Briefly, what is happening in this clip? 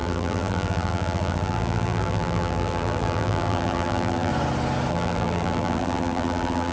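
Recovery pickup's engine running steadily at low speed under load, pulling a disabled truck on a hitch-mount winch through soft mud and water.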